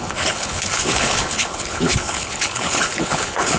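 A miniature Jersey heifer shifting about in a livestock pen: scattered scuffling and small knocks, a short low grunt a little past halfway, and a sharp knock near the end.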